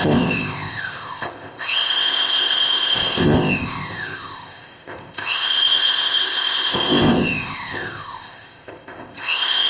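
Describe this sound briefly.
Cordless Milwaukee drill boring holes through a template plate into the 15AC wing's aluminium skin.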